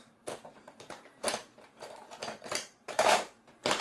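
Metal hand tools clinking and clattering as a hand rummages through a tool case, a string of sharp, irregular clinks.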